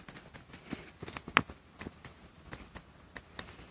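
Light, irregular tapping and clicking, several times a second, as coffee is shaken and tapped out of a small container into a stainless steel cup.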